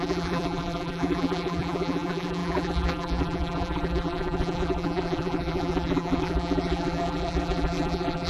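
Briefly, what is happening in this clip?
Engine-driven homemade circular sawmill running steadily.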